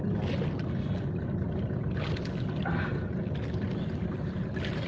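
Steady low rumble of wind and water around a small open fishing boat at sea, with a few faint brief knocks or splashes.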